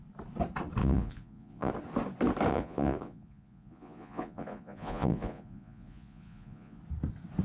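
A run of short clicks, knocks and rubs from objects being handled and set down on a hard surface, busiest in the first half and with a single sharp knock a little past the middle.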